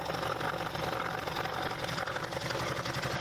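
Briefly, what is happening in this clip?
Honda CB125 motorcycle engine idling steadily, with its exhaust baffles rattling.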